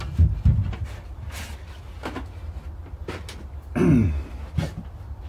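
Handling noises of a wooden back plate being fetched and brought to the bench: two loud knocks about half a second in, scattered light clicks, and a short creak falling in pitch about four seconds in.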